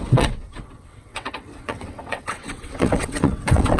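Wooden door shutter being handled: two knocks at the start, then scattered clicks, and a quick run of knocks and metal rattles near the end as a hand works the shutter's barrel-bolt latch.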